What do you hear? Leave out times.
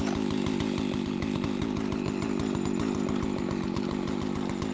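Dolmar 120si two-stroke chainsaw idling steadily, running with its air filter cover off and the carburetor intake open.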